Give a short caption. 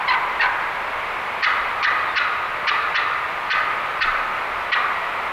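Turkey call sounding sharp hen-turkey yelps.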